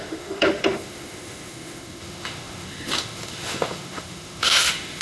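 Sharp clicks and knocks of metal engine parts being handled as a gear and bearing are worked on their shaft in an open ATV engine case. There are three near the start, one about three seconds in, and a louder cluster near the end.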